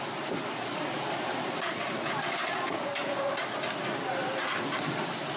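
Kitchen knife chopping and cracking spiny sea urchin shells on a plastic cutting board: a run of sharp knocks and crunchy cracks, bunched through the middle, over steady background noise.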